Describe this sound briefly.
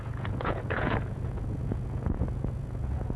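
A few short scuffing noises.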